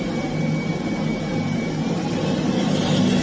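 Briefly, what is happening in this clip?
Dog grooming dryer blowing.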